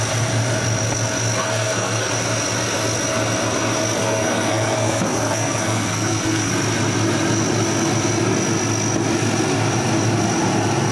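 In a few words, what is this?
engine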